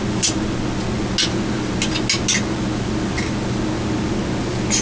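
Sharp plastic and metal clicks from handling a TONOR microphone and fitting it into its shock mount: about five clicks in the first two and a half seconds, then a few more near the end, over a faint steady hum.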